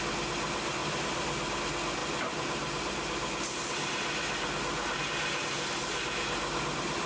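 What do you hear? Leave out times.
Vertical belt sander running with a steady motor hum, while the steel of a chainsaw bar is ground against the moving abrasive belt.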